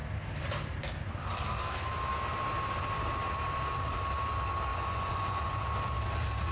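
Handheld gas torch clicked a few times to light, then burning with a steady hiss and a thin, even whistle for about five seconds before shutting off. It is being passed over wet epoxy resin to pop bubbles and bring up cells.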